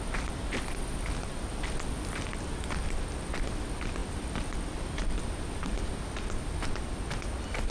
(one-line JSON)
{"title": "walk, Piramida, Maribor, Slovenia - walk", "date": "2012-08-24 20:34:00", "description": "descent walking, Piramida, twilight forest ambience", "latitude": "46.58", "longitude": "15.65", "altitude": "315", "timezone": "Europe/Ljubljana"}